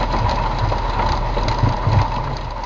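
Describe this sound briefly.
Inside a car driving through a rainstorm: steady road and engine rumble with many irregular ticks of rain striking the windshield and roof.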